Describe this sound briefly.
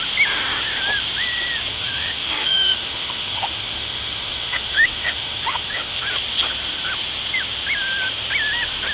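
Very young miniature pinscher puppies squeaking and whining in short, high, wavering cries, scattered throughout, over a steady high-pitched drone.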